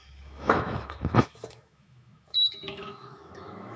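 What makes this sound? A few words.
pouring liquid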